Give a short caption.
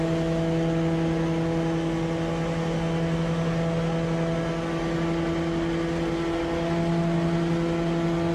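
Fire truck engine running at high revs to drive the pump for its roof water cannon.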